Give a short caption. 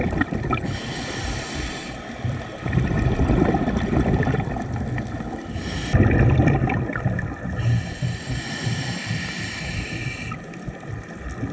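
Scuba diver breathing through a regulator underwater: hissing inhalations alternating with long bubbling exhalations, several breaths.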